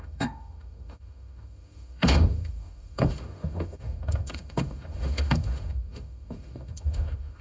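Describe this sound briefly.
Sur-Ron Ultra Bee electric dirt bike being rolled out of a pickup bed, over the tailgate and down a ramp: a string of metal thunks, clanks and rattles.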